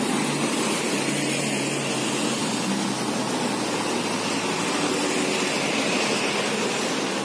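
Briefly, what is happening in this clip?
Steady road traffic passing close by: motorcycles, cars and large intercity buses driving past, their engines and tyres rising and fading as each goes by.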